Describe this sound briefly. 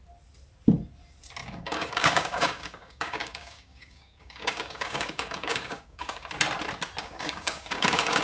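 Gift-wrapping paper and tissue paper crinkling and rustling as hands fold them around a boxed gift.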